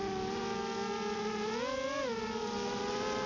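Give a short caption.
FPV quadcopter's brushless motors whining faintly. Several overlapping tones swoop up and down together as the throttle changes through turns and climbs.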